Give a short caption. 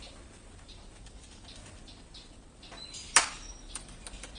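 Scattered plastic clicks and snaps of miniature circuit breakers being handled inside a distribution board.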